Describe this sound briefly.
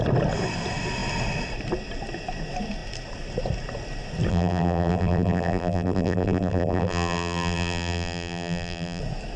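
Scuba diver breathing through a regulator underwater.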